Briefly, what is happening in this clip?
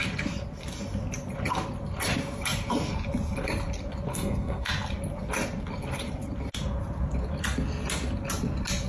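A person eating crocodile, with wet chewing and lip-smacking.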